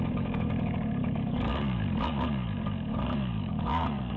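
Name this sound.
ATV engine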